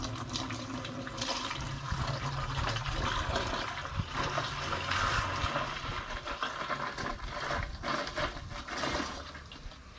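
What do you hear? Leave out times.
Juice poured in a steady stream from a plastic jug into a large, nearly empty plastic jar, splashing as it fills.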